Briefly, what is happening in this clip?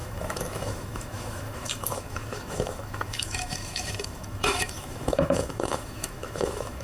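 Close-miked biting and chewing of a baked clay pot's rim. Four loud, sharp cracks come as pieces snap off, with many smaller gritty crunches of chewing in between.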